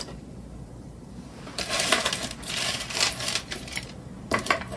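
Small metal costume-jewelry pieces clinking and rustling as they are handled, for about two seconds starting a couple of seconds in, followed by a few light clicks near the end.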